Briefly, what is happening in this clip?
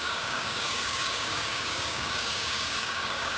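Flying Scotsman, an LNER A3 steam locomotive, and its train passing over a bridge.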